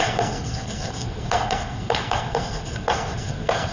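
Chalk writing on a blackboard: a string of about ten short, sharp taps and ticks of the chalk against the board, coming irregularly as letters and an arrow are written.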